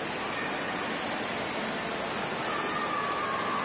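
Water from a statue fountain splashing and rushing steadily, with faint voices in the background.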